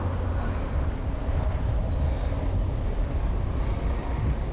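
Steady wind buffeting on the microphone of a bicycle rider, with road traffic beside the bike path underneath: an even rushing noise, heaviest at the low end.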